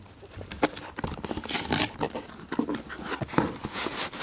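Cardboard box being opened by hand: flaps and packing rustling and scraping, with scattered light taps and knocks.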